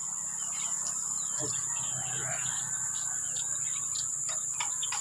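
Insects droning steadily at a high pitch, with scattered bird chirps over the top, more of them near the end.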